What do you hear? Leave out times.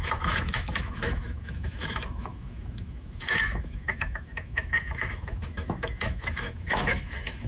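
Irregular clicks, knocks and rustling from equipment being handled.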